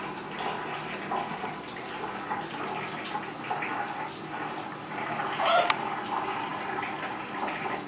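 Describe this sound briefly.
Kitchen tap running a thin stream into a stainless-steel sink, steady throughout. Over it, a green-winged macaw gives a few short, soft calls that bend in pitch.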